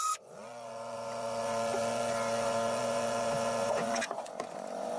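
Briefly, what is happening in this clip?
Air-powered oscillating glass cutter running in bursts, cutting through the old glue that holds a pickup's rear window.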